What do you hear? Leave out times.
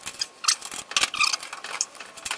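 A metal strain-relief clamp is handled and fastened onto a dryer's power cord: irregular clicks, scrapes and metal rattles.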